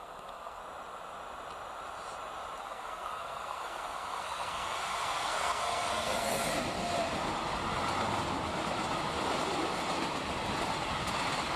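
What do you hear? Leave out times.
Long freight train of high-sided open wagons approaching and passing close by.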